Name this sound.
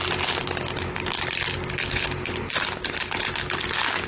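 foil wrapper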